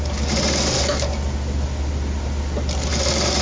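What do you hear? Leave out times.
Industrial single-needle lockstitch sewing machine stitching through suit cloth in four short runs, starting and stopping as the cloth is guided under the presser foot. A steady low hum continues under and between the runs.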